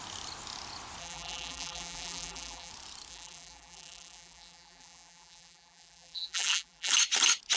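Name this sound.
camera shutter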